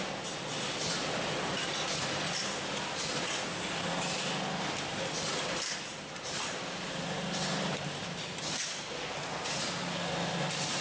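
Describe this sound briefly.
A press brake working steel dish-rack panels.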